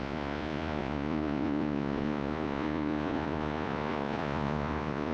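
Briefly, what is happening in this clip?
Steady rush of wind and road noise from a bicycle ride along a city street, with a low hum of traffic.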